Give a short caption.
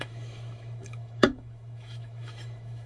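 A few light clicks and taps.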